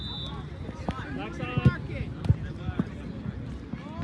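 Soccer ball being kicked and dribbled on grass, with a couple of sharp thumps about two and two and a half seconds in, amid scattered faint shouts from players and the sideline. A brief high whistle-like tone sounds right at the start.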